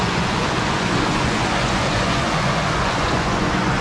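Shallow river running over stones and gravel: a steady rush of water.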